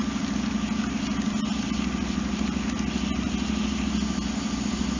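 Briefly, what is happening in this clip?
Steady machinery hum with a thin constant whine above it, from the media filter skid's pump running through the backflush.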